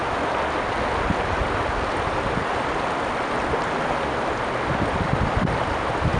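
Shallow creek running over rocks, a steady rushing of water. A few soft low thumps of wind on the microphone, the strongest near the end.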